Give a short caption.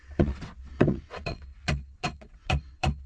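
Rough-sawn wooden boards clattering and knocking as they are lifted, carried and stood against a log wall, with runs of sharp knocks.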